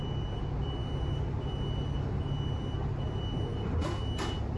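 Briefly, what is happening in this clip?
Lower-deck cabin sound of an Alexander Dennis Enviro500 double-decker bus driving in town traffic: a steady low engine and road drone with a few sharp knocks and rattles.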